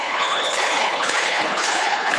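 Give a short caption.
Echoing sports-hall din during a volleyball match: a steady hubbub from the players and the hall.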